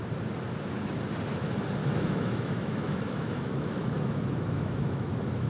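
Ocean surf breaking and washing on a beach: a steady rush of waves that swells slightly about two seconds in.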